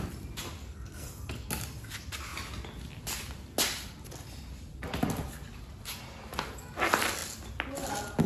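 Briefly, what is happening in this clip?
Sealed lead-acid batteries being set down one after another on a tiled floor: a series of knocks and thuds.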